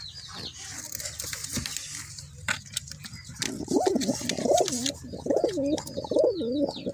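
Domestic pigeon cooing: a run of rolling, warbling coos that starts about three and a half seconds in and lasts about four seconds. Faint high chirps from other birds come near the end.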